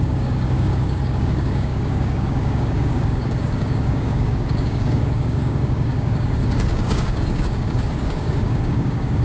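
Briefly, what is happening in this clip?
Semi truck's engine and road noise heard inside the cab at highway speed, a steady drone.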